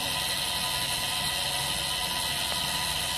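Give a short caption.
Anniversary clock's gear train running free with its escapement removed, the hands spinning fast: a steady whir and hiss with a few faint clicks.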